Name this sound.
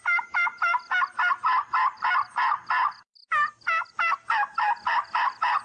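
turkey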